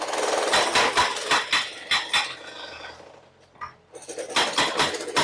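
Hydraulic breaker (chisel head) on a mini excavator hammering concrete in rapid metallic blows, about five a second. It dies away around the middle, stops briefly, then starts hammering again.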